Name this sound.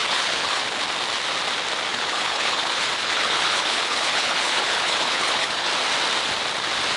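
rain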